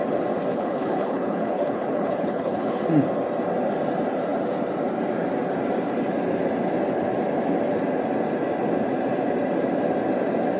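Fume-extraction blower pulling air through a flexible foil duct: a steady rush of air with a faint whine. A brief falling squeak about three seconds in.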